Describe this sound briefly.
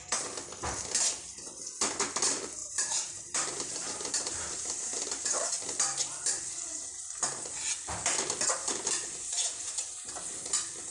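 A spatula stirring and scraping onions and curry leaves frying in oil in a steel kadai, clinking against the metal over a steady sizzle.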